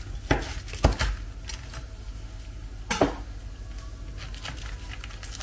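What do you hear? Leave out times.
Food preparation handling sounds: scattered clicks, knocks and rustling of food and kitchen utensils being handled.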